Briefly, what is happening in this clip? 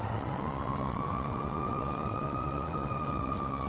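Emergency vehicle siren wailing.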